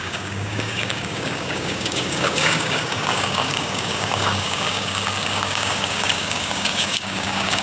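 Chevrolet Silverado 2500HD's 6.0-litre gasoline V8 idling steadily, with a few light ticks and one sharp click near the end.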